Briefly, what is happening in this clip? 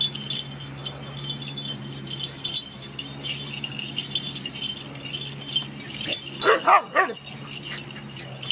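An Australian terrier and a larger dog play-fighting: a low growl runs on and off throughout.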